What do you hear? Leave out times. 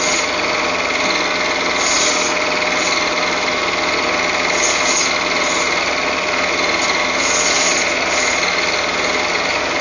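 Cine film projector running.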